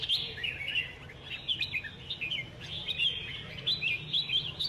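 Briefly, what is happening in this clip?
Two caged red-whiskered bulbuls singing hard against each other: a continuous run of quick, high chirping phrases, with several louder outbursts.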